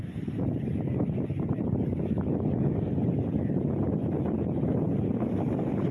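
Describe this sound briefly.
Sea surf washing and foaming against a rocky shore, with wind buffeting the microphone.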